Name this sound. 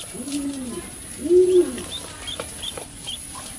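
duckling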